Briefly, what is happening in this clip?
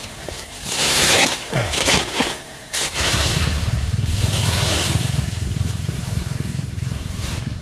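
Loud, irregular rustling and crackling of a plastic sheet and straw as the cover is pulled back over a straw mushroom bed.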